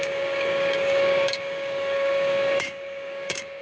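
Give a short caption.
Hammer blows on a hand-held punch driving a hole through a red-hot steel bar on an anvil, each blow a sharp metallic strike.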